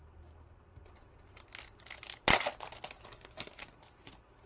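Foil wrapper of a trading card pack crinkling in the hands and being torn open, with one sharp rip a little past halfway.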